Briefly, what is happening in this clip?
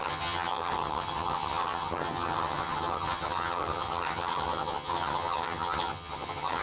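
A Pelikan M600 fountain pen's 14k gold fine nib writing fast cursive on slightly textured paper: a faint, irregular run of short scratchy strokes. The light scratchiness comes from the paper's texture, not from a scratchy nib.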